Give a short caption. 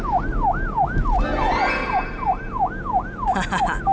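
Police car siren in a fast yelp.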